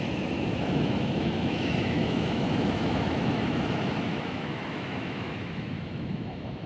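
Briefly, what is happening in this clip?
Ocean surf breaking and washing up a sand beach.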